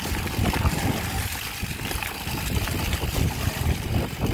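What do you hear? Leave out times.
Wind rushing over the camera microphone and mountain-bike tyres rumbling over dry leaves and dirt on a fast singletrack descent, with frequent knocks and rattles of the Specialized Stumpjumper bike over bumps.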